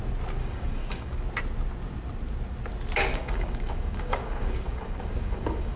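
Small clicks and plastic handling noises as SATA power and data cable connectors are lined up and pushed onto a hard drive's ports, with a sharper click about three seconds in and another near the end, over a steady low hum.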